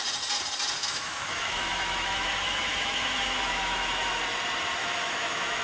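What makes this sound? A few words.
car engine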